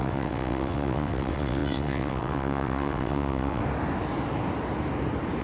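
Steady city road traffic: a continuous hum of car engines and tyre noise from a busy street.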